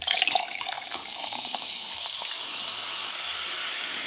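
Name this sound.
soda pouring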